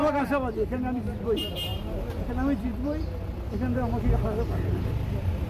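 Men talking in a street crowd over steady traffic noise, with a short high-pitched toot about one and a half seconds in.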